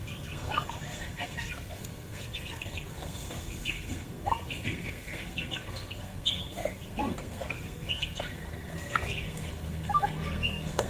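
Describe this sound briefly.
Chickens feeding, with faint soft clucks and short high cheeps scattered throughout.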